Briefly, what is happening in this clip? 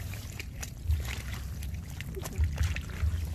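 Wet mud and shallow water squelching and sloshing in short, irregular sounds as hands and feet work through a muddy pond bed.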